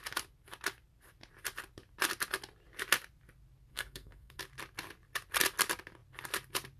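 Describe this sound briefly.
A Lego-brick 3x3 puzzle cube being turned fast in a speedsolve.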